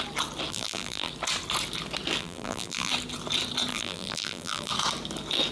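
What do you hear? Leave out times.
Crunchy chewing close to the microphone: a lettuce wrap of whole tôm nhũi (small shelled crustaceans) being bitten and chewed, with many irregular crisp snaps and crackles.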